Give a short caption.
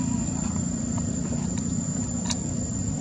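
Outdoor ambience: a steady high-pitched insect drone over a low rumble.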